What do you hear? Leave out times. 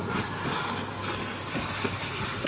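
Scattered light taps and clicks at an irregular pace.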